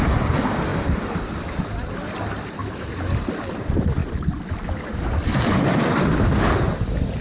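Sea surf washing onto a beach, with a wave surging in and breaking louder about six seconds in.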